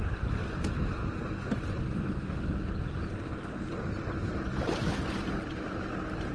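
Wind buffeting the microphone on an open boat over a steady low hum, with a few light clicks and knocks from fishing rods and reels being handled in their holders.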